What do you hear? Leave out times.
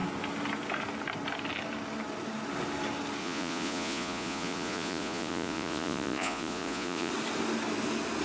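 Heavy diesel machinery running steadily, with continuous crunching and scraping and a few sharp knocks scattered through it.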